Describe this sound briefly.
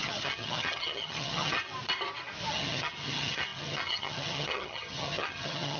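A metal spatula clacks and scrapes against a flat tawa griddle as fried fish is chopped and tossed for katakat, over a steady sizzle.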